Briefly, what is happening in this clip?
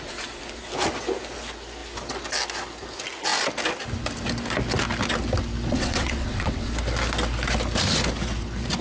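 Cardboard packaging being handled as a toy RC truck's box is opened: flaps and inner cardboard scraping and sliding, with scattered clicks and taps.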